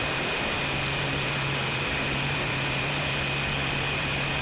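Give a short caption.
Electric motor and propeller of an RC Super Cub float plane in flight, heard loud and close from on board, a steady hum and whine over a rushing noise.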